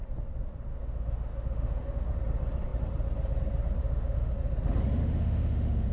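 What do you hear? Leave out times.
Motorcycle engine running at low speed with a pulsing low rumble.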